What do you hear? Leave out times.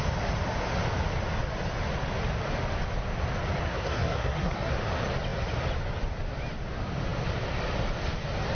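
Ocean surf washing onto the beach in a steady rush, with heavy wind buffeting the microphone in a low rumble.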